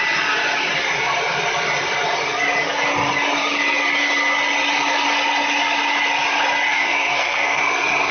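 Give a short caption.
Handheld hair dryer running steadily on high while blow-drying a wet dog, a constant rush of air with a steady hum and whine.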